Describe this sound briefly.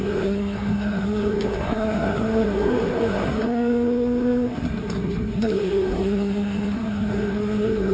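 Car engine heard from inside the cabin, accelerating up through the gears.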